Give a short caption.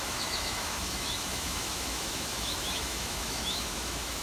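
Small songbirds giving short, scattered chirps over a steady low background rumble.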